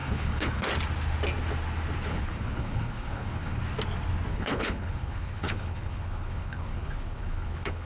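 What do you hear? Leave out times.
Sharp clicks and knocks of plastic and metal parts being handled as a diesel fuel filter and water separator housing is taken apart with a small tool.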